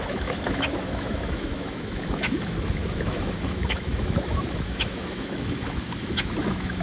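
Small waves lapping at a rocky lakeshore with wind on the microphone, under short sharp chip notes from a bird about every second or so. A faint low hum comes and goes.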